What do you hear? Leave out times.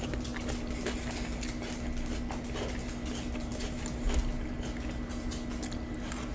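Close-miked chewing and biting of deep dish supreme pizza with saucy peppers and onions: wet mouth sounds and small clicks over a steady low hum.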